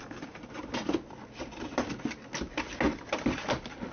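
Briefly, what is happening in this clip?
Hands handling and opening a shrink-wrapped cardboard box: irregular taps and knocks on the cardboard with crinkling and tearing of the plastic wrap.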